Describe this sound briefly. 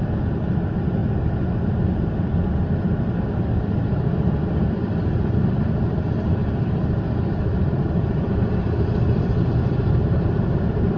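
Steady low rumble, heard from inside a stopped car's cabin, of a slow train of Alaska Railroad Difco side-dump cars rolling across a road crossing.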